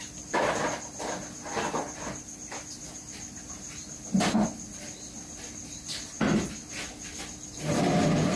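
A mother cat licking and shifting around her newborn kitten in a cloth-lined cardboard box: a handful of short soft knocks and rustles, with a longer rustle near the end. A steady high chirring runs underneath.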